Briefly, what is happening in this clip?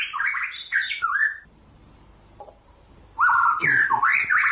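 White-rumped shama singing: varied phrases of quick whistled notes gliding up and down.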